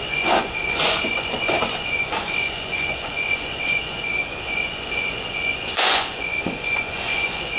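Crickets chirping in a steady, evenly pulsing rhythm, with a single sharp knock about six seconds in.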